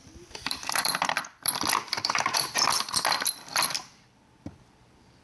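Loose brass rifle cartridges clinking and rattling against each other as they are handled, a dense run of metallic clicks lasting about three seconds with a short break in the middle.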